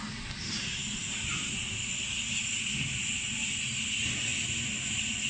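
Commercial gas-heated popcorn machine running: a steady low rumble from the machine, joined about half a second in by a steady hiss that holds to the end.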